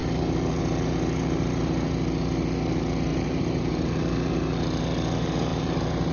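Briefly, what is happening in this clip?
John Deere TRS24 snowblower's engine running steadily under load as the machine throws snow out of its chute.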